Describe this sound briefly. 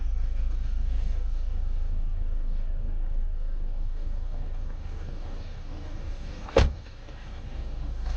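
GM Daewoo Winstorm SUV's engine idling, a steady low rumble that swells and eases with wind on the microphone.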